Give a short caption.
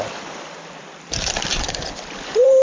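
Wind and small waves lapping at the bay shoreline, heard as a steady rush.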